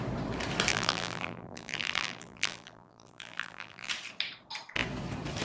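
Baking paper rustling and crinkling in irregular bursts as hands fold and adjust it around the shaped baguette dough.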